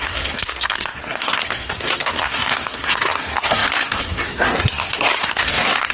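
Footsteps crunching through dry leaf litter and twigs, an irregular run of crackles and snaps.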